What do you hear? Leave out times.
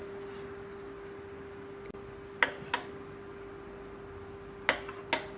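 Glass bowls and ceramic plates set down one after another on a bamboo board: about nine short clinks and knocks, some in quick pairs, over a steady hum.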